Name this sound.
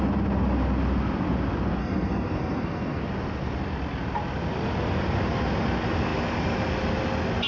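excavator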